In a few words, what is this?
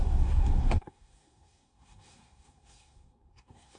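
pouring coffee grounds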